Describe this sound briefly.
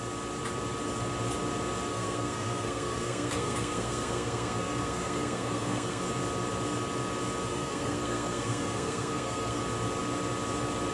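Steady electrical hum and ventilation whir in the driver's cab of an ICE high-speed train, with several constant tones.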